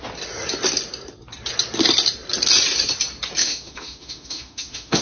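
Light clattering, tapping and rustling of small objects and clothes being handled and rummaged through, in short irregular bursts.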